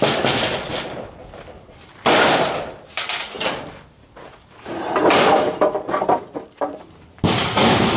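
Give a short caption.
Corrugated steel roofing sheet rattling and banging while its wooden framing boards are pried off with a steel bar.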